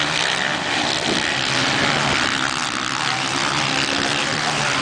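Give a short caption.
Several motocross bikes' engines revving as they race around the dirt track, a dense, steady buzz that never drops away.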